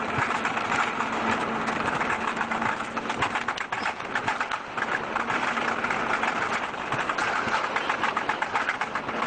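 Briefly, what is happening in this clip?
Alpine coaster sled running down its tubular steel track: a steady, loud rumble and rattle of the wheels on the rails, with a faint hum that comes and goes.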